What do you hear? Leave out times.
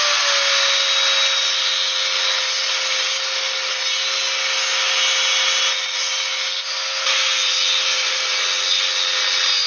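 Table saw running with a steady whine while its blade cuts pine pallet wood, crosscutting small blocks and ripping thin strips.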